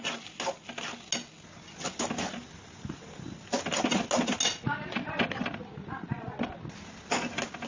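Metal spatula scraping and clinking against a metal kadhai as a thick khoya and semolina mixture is stirred and turned. There are repeated sharp clinks, with a busier run of scraping strokes about three and a half to four and a half seconds in.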